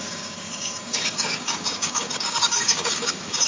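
Bandsaw running, its blade cutting plywood as the blank is turned on a circle-cutting turntable. A rough, uneven rasping of the cut starts about a second in.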